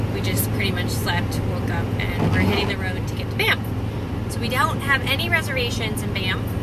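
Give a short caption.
A woman talking over the steady low drone of engine and road noise inside the cab of a moving truck.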